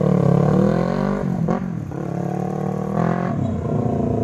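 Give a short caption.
Several motorcycles pulling out and riding past one after another, their engines revving up and down as they accelerate.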